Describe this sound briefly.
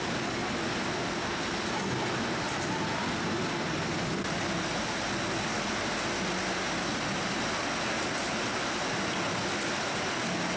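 Steady, even din of citrus packhouse machinery: conveyors and a fruit grading and sizing line running, with oranges rolling along the lanes.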